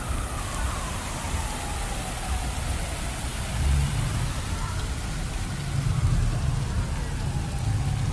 Millennium Park, Chicago, IL, USA - Crown Fountain - Street Level, Day Time
Recorded with Zoom H4N at the Crown Fountain. It was 82 °F, and children were playing in the fountain.
2 June 2017